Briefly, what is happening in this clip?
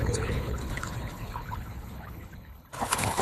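Water trickling and sloshing around a dog lying in a shallow muddy stream.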